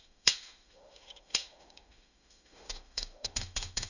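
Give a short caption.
Plunger-style needle meat tenderizer punched rapidly into raw beef on a wooden board: its steel needles and spring-loaded plastic base click and tap with each stroke. Two single knocks come first.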